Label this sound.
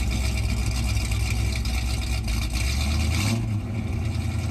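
car exhaust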